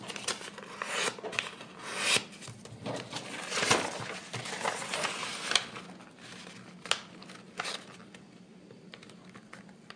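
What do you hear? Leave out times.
Kraft paper rustling and crinkling as it is folded and pressed along its creases by hand.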